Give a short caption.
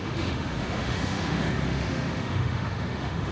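City street traffic: vehicle engines running steadily.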